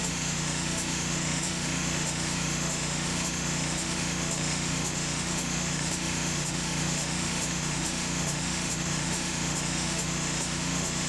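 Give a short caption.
Harbor Freight Predator 212cc single-cylinder four-stroke engine running steadily, driving a military air compressor that is pumping up its tank as the pressure climbs past 150 psi.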